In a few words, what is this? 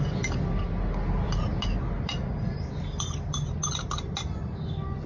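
cutlery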